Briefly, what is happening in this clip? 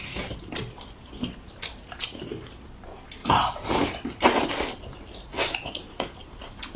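A person eating noodles from a bowl with chopsticks: repeated slurps and chewing in irregular bursts.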